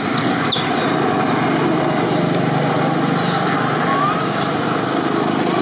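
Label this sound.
ambient noise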